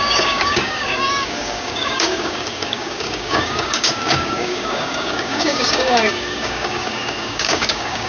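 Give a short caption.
Plastic housing of a Canon Pixma MP287 printer being pried open and handled.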